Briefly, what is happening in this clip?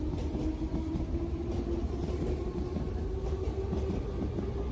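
Electric train pulling away from the platform: its traction motors give a whine that rises steadily in pitch as it accelerates, over a low running rumble.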